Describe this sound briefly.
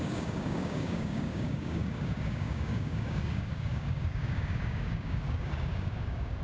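Airbus A320-232's IAE V2527 turbofans at takeoff thrust during the takeoff roll.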